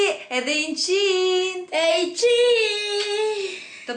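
Voices singing in long held notes, about three of them drawn out for roughly a second each, with shorter notes between.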